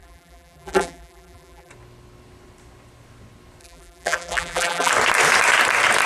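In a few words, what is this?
audience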